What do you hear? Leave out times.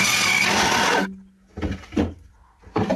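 Dremel benchtop bandsaw running and cutting a curve through a glued-up 2x6 board: a steady motor and blade sound whose tones shift a little as the cut goes.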